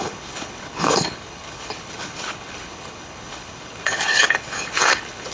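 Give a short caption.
A hatchet being drawn from a canvas pack and handled.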